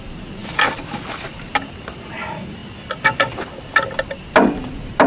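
Sharp metal clanks and knocks of a cant hook being handled and its steel hook set against a log on the sawmill bed, about seven knocks at uneven spacing.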